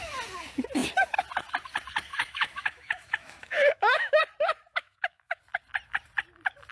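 A person laughing hard in a long run of quick, breathy bursts, several a second, starting about a second in.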